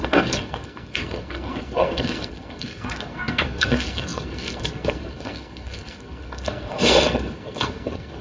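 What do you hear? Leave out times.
Close-miked eating: chewing rice and fried hilsa fish eaten by hand, with wet mouth sounds and many irregular sharp lip smacks.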